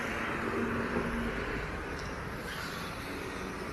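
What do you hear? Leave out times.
Traffic on a busy multi-lane city street.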